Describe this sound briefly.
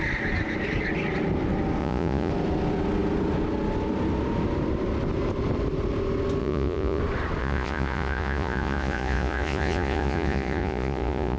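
Sodi RT10 kart engine at race pace, heard on board; its pitch climbs and falls again and again as the kart speeds up on the straights and slows for the corners.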